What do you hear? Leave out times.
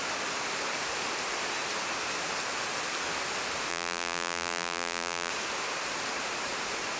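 Heavy rain pouring steadily onto a street and pavement, a dense even hiss.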